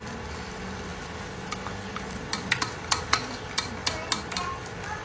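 Egg omelette frying in a nonstick wok while a spatula works it, with a steady low sizzle. About halfway through comes a quick run of sharp clicks of utensils against the pan.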